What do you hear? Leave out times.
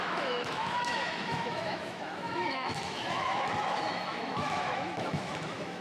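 Volleyball rally on a hardwood gym court: the ball is struck and bounces in sharp smacks.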